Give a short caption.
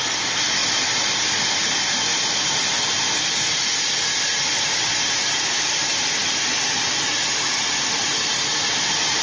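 Large vertical log bandsaw running with its blade sawing lengthwise through a log, a loud steady hiss with a faint high whine through it.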